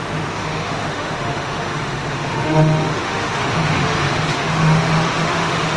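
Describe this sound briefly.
Bus engine running in the cabin as it drives through torrential rain, its low drone swelling and easing, over a steady wash of rain and tyre spray on the wet road.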